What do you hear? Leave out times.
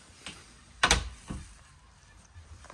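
A boat's toilet-compartment door being handled and shut.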